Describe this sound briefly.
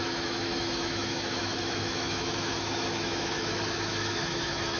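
Spindle motor of a ChenCan M1325AG CNC wood router running with a steady whirring whine while the gantry carries it over the bed.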